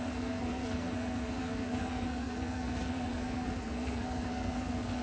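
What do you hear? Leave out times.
Chevrolet Silverado pickup's engine idling, a steady hum with one clear low tone, heard close to the front of the truck.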